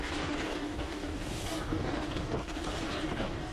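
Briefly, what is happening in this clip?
Wind rushing over the camera microphone on a fast mountain-bike descent, with the tyres rolling and the bike rattling over a rocky dirt trail. Sharp knocks from bumps are scattered through it.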